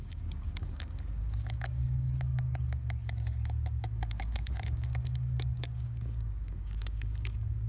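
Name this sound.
coffee granules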